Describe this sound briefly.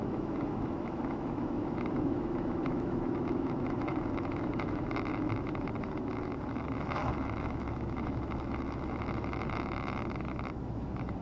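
Car driving on a mountain road: a steady low engine hum with road noise.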